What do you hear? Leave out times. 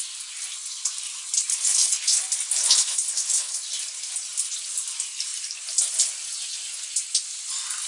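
Water running from a tap and splashing over hair and hands as the hair is rinsed, a steady hiss full of small splashes.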